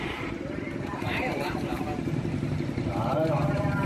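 A small engine running steadily with a rough low hum that grows a little louder about two seconds in. People's voices are heard over it near the end.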